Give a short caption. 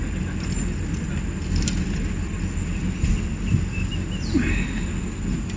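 Outdoor ambience: a steady high insect drone over a low rumble.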